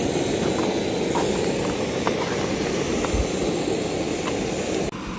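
MSR Pocket Rocket Deluxe gas canister stove burning under a pot with a steady hiss and a few faint ticks. The hiss stops abruptly about four and a half seconds in, leaving a quieter background.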